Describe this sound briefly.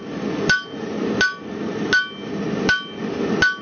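Hand hammer striking a punch driven into a hot feather Damascus hatchet billet on the anvil, punching the hatchet's eye.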